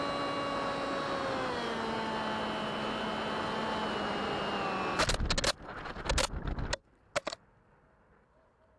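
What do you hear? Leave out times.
Small model plane's motor and propeller whining in flight with wind rush, heard from its onboard camera, the pitch stepping down a few times.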